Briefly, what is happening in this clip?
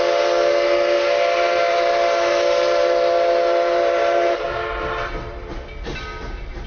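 Locomotive sounding a loud multi-note chord signal in two long blasts.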